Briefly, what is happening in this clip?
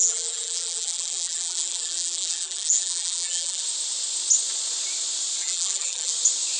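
Steady high-pitched insect chorus of a summer field.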